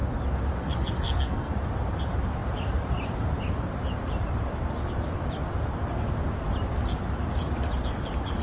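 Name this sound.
fish splash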